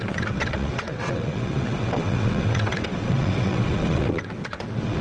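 A Fairlight CMI being operated as a sound is loaded from its floppy disc: irregular sharp clicks and knocks over a steady low hum.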